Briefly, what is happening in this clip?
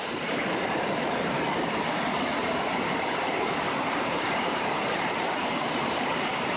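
Heavy tropical rain pouring down, a loud steady hiss of rainfall that holds without a break.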